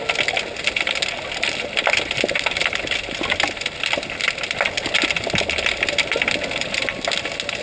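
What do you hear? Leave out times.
Underwater crackling of snapping shrimp on a rocky reef: a dense, continuous crackle of tiny sharp clicks.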